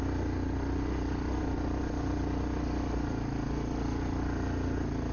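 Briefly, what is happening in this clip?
Dirt bike engine running steadily under the rider as it travels along a dirt trail, its pitch holding fairly level with no sharp revs.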